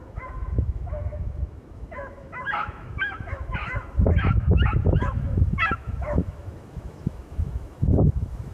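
Young beagles baying and yipping on a rabbit trail: a string of short, pitched cries, a few at first and then a quick run of them through the middle, with wind buffeting the microphone.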